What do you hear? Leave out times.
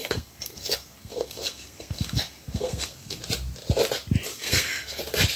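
Soft, irregular knocks and rustles of a handheld phone being moved about close to the floor, with light footsteps.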